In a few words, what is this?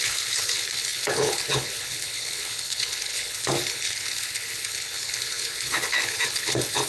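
frying food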